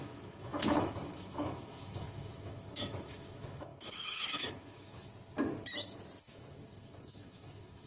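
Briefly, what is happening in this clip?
M12 hand tap being turned with a tap wrench into a brass workpiece, giving irregular short squeaks and scrapes as it cuts the thread.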